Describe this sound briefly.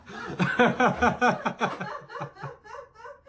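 Hearty laughter.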